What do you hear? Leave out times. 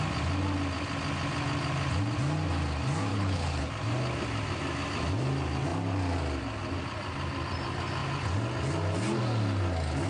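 Pickup truck engine running at a steady idle.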